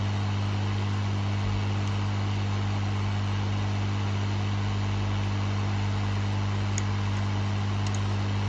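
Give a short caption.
Hot air rework station blowing steadily onto a chip on an ECU circuit board: a steady low hum under an even rush of air while the solder under the chip is heated to melting.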